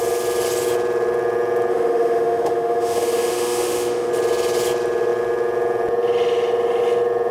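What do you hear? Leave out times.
Electric motor of a lapidary polishing wheel running with a steady whine.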